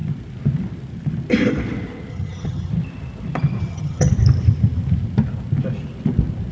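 A football being kicked and bouncing on a sports-hall floor: several sharp thuds that ring through the hall, and a short high squeak about four and a half seconds in.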